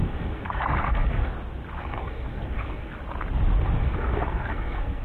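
Light splashing and sloshing of water at the edge of a dam, a few short splashes about a second in and again near the end, over a low wind rumble on the microphone.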